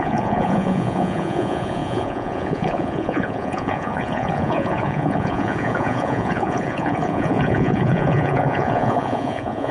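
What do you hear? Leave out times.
Scuba diver breathing through a regulator underwater, recorded through the camera housing.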